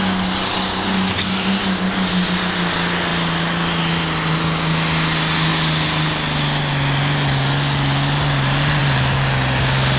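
Diesel engine of a John Deere pulling tractor running hard under load as it drags a weight-transfer sled. The engine note sinks slowly and steadily in pitch as the sled's resistance builds and pulls the revs down.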